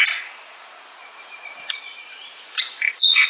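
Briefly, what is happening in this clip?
Songbirds singing.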